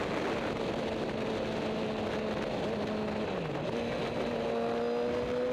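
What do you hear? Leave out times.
Heavy wind rush over a helmet-mounted camera at highway speed.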